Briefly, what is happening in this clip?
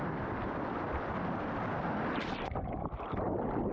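Whitewater rapids rushing and splashing right at the microphone as a packraft runs through them. The sound turns dull and muffled several times as surging water washes over the microphone.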